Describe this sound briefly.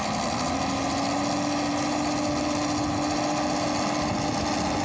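Diesel engine of a Škoda 180 front loader running steadily.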